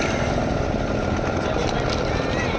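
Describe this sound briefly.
Motorboat engine running steadily: an even low rumble with a constant high-pitched tone over it.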